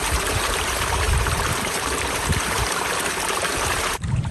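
Small creek running between snowy banks, a steady rush of flowing water that drops away abruptly about four seconds in.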